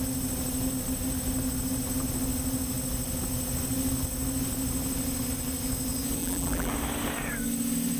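Quadcopter's electric motors and propellers humming at a steady pitch, heard from the camera on board, with a low wind rumble on the microphone. About six and a half seconds in, a brief rush of noise passes over the hum.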